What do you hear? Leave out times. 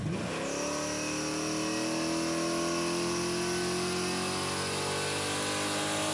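A 1968 Chevelle SS's V8 making a dyno pull.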